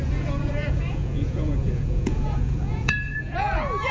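An aluminium youth baseball bat hits a pitched ball about three seconds in: one sharp ping with a short ringing tone, over a steady low rumble and spectators' chatter. Spectators start yelling right after the hit.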